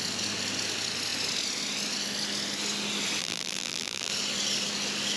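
Compressed-air gravity-feed spray gun spraying gelcoat onto a fiberglass mold: a steady, loud hiss of air, with a low steady hum beneath it.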